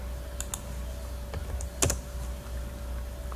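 A few separate keystrokes on a computer keyboard, the loudest about one and a half seconds in, over a faint steady hum.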